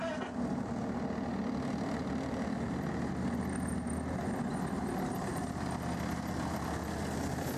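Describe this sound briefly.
Diesel engines of main battle tanks running with a steady low drone.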